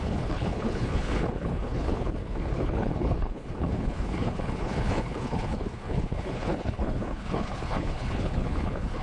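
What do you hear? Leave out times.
Airbus AS365 N3 Dauphin helicopter's twin Turbomeca Arriel 2C turboshaft engines running steadily on the ground, with a constant turbine whine over a heavy rumble. This is a ground engine run to check the aircraft after preventive maintenance.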